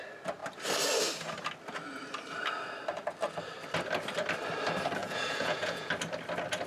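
Screwdriver driving a motherboard screw into a standoff in a metal PC case: a run of small clicks and scrapes, with a brief louder rush of noise about half a second in.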